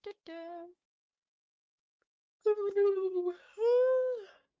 Speech > Solo speech
Follower alert - Made with Clipchamp
Followers want this as a follow sound alert, so... here I am lol